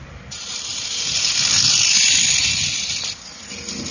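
Walther Stabil clockwork spring motor whirring with a high, buzzing hiss as it drives a small metal construction-set vehicle along a steel railway rail. The whirr starts suddenly about half a second in, swells, dips briefly and picks up again.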